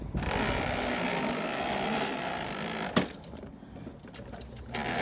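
A push mower with its engine off being rolled along on its plastic wheels, a steady rattling roll. The roll comes in two stretches, with one sharp knock between them about three seconds in.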